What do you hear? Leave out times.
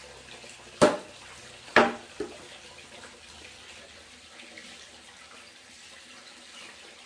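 Steady running water.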